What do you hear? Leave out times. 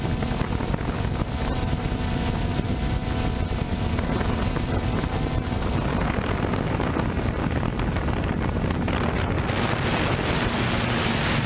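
Camera drone's motors and propellers heard from its own onboard microphone: a steady buzzing hum with wind rushing over the microphone, swelling loudly several times.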